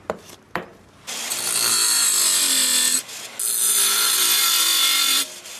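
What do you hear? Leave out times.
Kitchen knife blade ground on a motor-driven grinding wheel.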